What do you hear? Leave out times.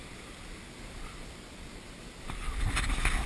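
Rustling and handling of clothing and gear on a head-mounted camera as an airsoft player shifts behind a log pile.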